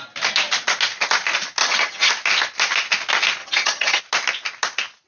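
Hands clapping, a small group applauding with irregular, sharp claps at about four or five a second. The claps stop shortly before the end.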